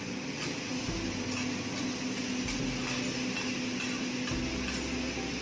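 Metal spatula clicking and scraping on a teppanyaki steel griddle in irregular ticks, over the steady sizzle of vegetables and fried rice cooking and a steady low hum.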